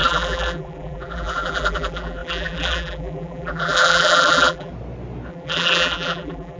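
A series of five loud breathy puffs or snorts, spaced about a second apart, over a low steady hum; the one about three and a half seconds in is the loudest and longest.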